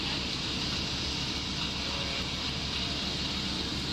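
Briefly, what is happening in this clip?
Inside a 2006 New Flyer D40LF transit bus under way: its Cummins ISL diesel engine running with a steady low rumble under constant road and tyre noise.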